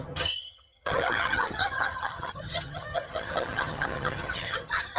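A short high sliding sound, then from about half a second in several people laughing and snickering, a laugh track that cuts off abruptly at the end.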